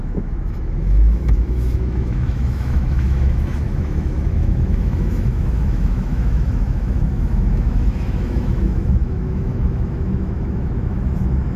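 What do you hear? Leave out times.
Car driving slowly over a rough street: a steady, loud low rumble of road and engine noise.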